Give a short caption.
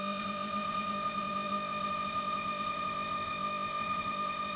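Steady high whine with overtones over a low hum, the Cessna 182T's engine noise as it comes through the cockpit intercom feed.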